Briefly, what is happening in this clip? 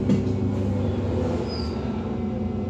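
Iveco Urbanway 18 GNV natural-gas articulated bus heard from inside while driving slowly. Its engine and drivetrain give a steady hum under road noise.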